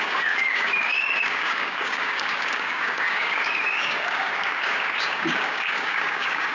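An audience applauding steadily, with a few rising whistles from the crowd.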